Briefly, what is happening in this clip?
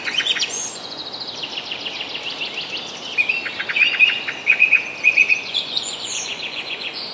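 Songbirds singing outdoors.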